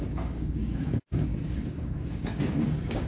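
Room tone with a steady low hum and a few faint knocks, cut off completely for a moment by a brief audio dropout a little under halfway through.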